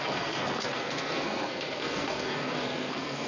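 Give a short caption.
Boat engine running steadily under a constant rush of wind and water noise, with a few light knocks.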